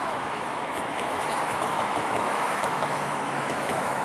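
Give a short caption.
Steady road-traffic noise from cars passing close by.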